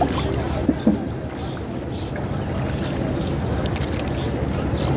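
Rowboat moving on the river: a steady rumble of wind and water, with a few short knocks about half a second in.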